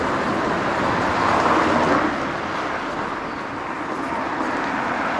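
Street traffic noise: a vehicle passing, loudest about one and a half seconds in, over a steady hum of the street.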